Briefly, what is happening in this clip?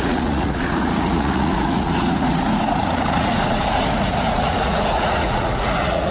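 Light single-engine helicopter running at full rotor speed, lifting off and flying away.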